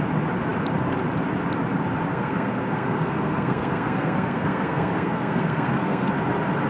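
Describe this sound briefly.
Steady road and engine noise of a car driving through a road tunnel, heard from inside the cabin.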